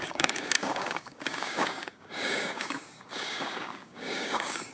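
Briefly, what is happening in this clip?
A person breathing hard close to the microphone.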